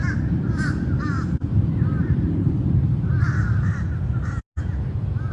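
Birds calling: many short, harsh cawing calls in quick succession, sometimes overlapping, over a steady low rumble. The audio drops out for an instant just before five seconds in.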